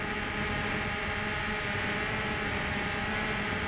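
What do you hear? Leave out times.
DJI Phantom 2 quadcopter's four motors and propellers whirring steadily in flight, heard close up from the camera mounted on the drone: a constant buzz with several steady tones that waver slightly in pitch as it manoeuvres.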